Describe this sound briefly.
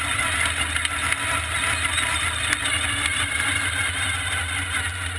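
Vintage supermodified race car's engine running, heard loud and close from on board the car, a steady low drone under a dense roar of engine and track noise.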